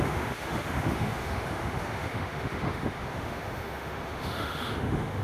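Steady low rumble of a vehicle on the road, with wind noise on the microphone. A short, faint high tone comes in about four and a half seconds in.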